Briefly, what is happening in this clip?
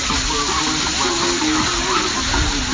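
A steady hiss of outdoor background noise, with faint voices underneath.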